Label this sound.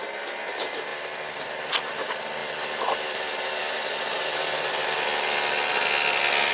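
scooter engine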